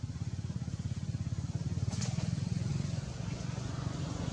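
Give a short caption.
Motor traffic: a steady low engine rumble.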